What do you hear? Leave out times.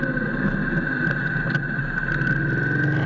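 Motorcycle engine running while riding, its pitch rising and falling a little, with a steady high whine throughout.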